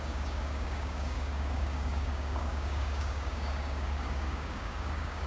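Distant diesel locomotive hauling a tank wagon, approaching slowly: a steady low rumble under a hiss of wind, with a few faint bird chirps.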